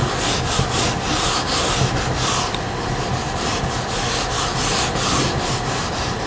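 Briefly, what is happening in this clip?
A dark drawing stick dragged on its side across drawing paper in long sweeping strokes, a soft dry scraping that swells and fades with each stroke, one after another.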